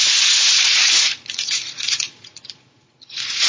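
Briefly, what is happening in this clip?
Tissue-paper honeycomb model rustling and crinkling as it is fanned open between its cardstock covers and folded shut again, in two long stretches of rustling, each marked by a sharp snap.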